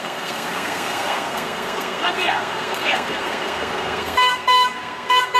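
City bus horn sounding short toots in pairs, two quick double toots in the last second and a half, over a low steady idling hum: the bus honking at a person standing in front of it.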